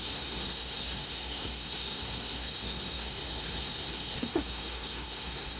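Small Faulhaber geared DC motor running under Arduino control, heard as a quiet steady hiss with a faint low hum and a few faint ticks. It turns back and forth, reversing each time its optical encoder counts 1800.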